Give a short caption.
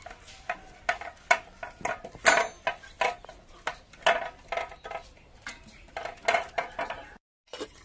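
Chickens clucking in short, irregular calls.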